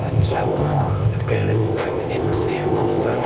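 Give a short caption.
Honda CB650R's inline-four engine on a chassis dyno, in two full-throttle pulls.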